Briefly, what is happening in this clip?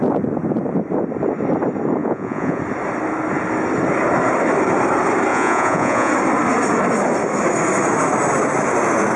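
Boeing 737 airliner flying low overhead on landing approach, its jet engines swelling to a peak as it passes and easing as it moves away. A high engine whine falls in pitch as it goes by.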